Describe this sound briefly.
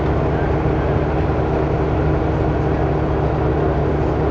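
Fire engine's diesel engine idling with a steady, even drone.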